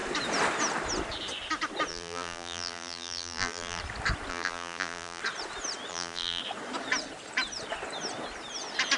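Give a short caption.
African elephants splashing and wallowing in a dam, the water sloshing louder in a couple of spells, over many short, high bird calls.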